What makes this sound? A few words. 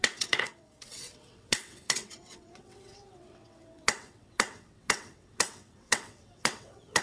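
forging hammer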